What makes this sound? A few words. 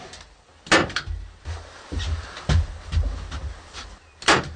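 knock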